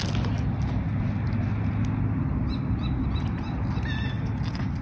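A young goat drinking from a water tub, making a steady low sound as it drinks.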